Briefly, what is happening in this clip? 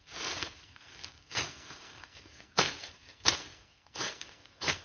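Long-handled hooked machete swung repeatedly through grass and weeds.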